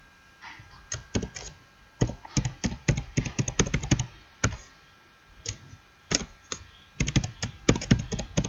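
Typing on a computer keyboard: quick runs of keystrokes broken by short pauses, with a few single keystrokes between.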